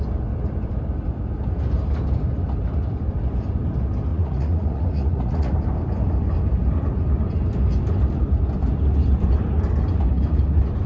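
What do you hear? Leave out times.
Freight train of covered bogie box wagons rolling past close by, a steady low rumble of wheels on rail with scattered clicks and knocks from the wagons and rail joints.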